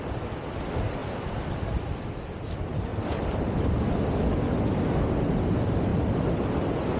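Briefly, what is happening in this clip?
Ocean surf breaking and washing up the shore, mixed with wind noise on the microphone.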